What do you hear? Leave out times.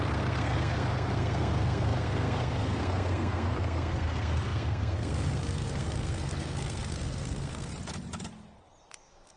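Single-engine propeller light aircraft engine and propeller running steadily and loudly.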